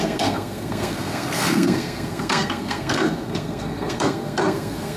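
Irregular clicks and light knocks, about six of them, with a duller thump about two seconds in: a hand screwdriver and a patio-door handle being handled against the door sash while the handle's screws are driven back in.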